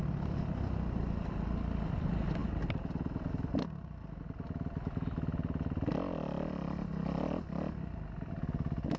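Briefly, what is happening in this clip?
Motocross dirt bike engine running hard under throttle while riding a dirt track.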